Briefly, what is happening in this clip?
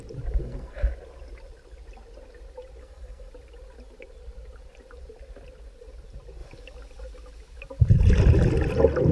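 Scuba diver breathing through a regulator underwater: exhaled air bubbling out in several long, noisy bursts, with quieter stretches between them.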